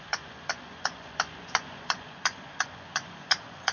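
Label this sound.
ball bouncing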